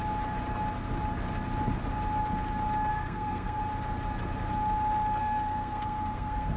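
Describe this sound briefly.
Outdoor warning siren sounding a steady, unwavering tone, over a constant low noisy rumble.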